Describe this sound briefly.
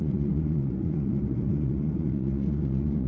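Jet airliner cabin noise during the climb after takeoff: a loud, steady, low roar of the engines and rushing air, heard from inside the cabin by the window.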